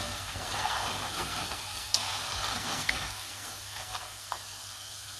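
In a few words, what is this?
frying oil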